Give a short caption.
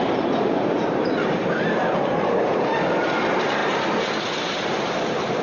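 Steady rumble and rattle of a ride train running on its track, wheels on rails.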